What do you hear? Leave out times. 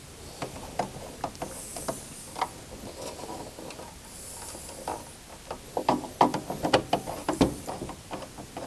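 Screwdriver turning and tightening the motor-cable terminal screws on an Invertek Optidrive E2 drive, with small clicks and ticks of metal on metal and handling of the wires.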